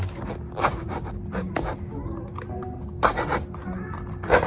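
Scissors cutting and scraping into a thin plastic sports-drink bottle: irregular scratching with a few sharp crackles and clicks of the plastic.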